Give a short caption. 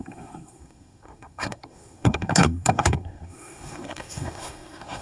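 Metallic clicks and clacks from handling a Mauser 1918 Tankgewehr 13.2 mm anti-tank rifle as it is readied to fire.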